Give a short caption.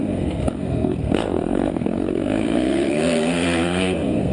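Yamaha YZ250F four-stroke single-cylinder motocross engine revving up and down as the bike is ridden round a dirt track, its pitch rising and falling again and again.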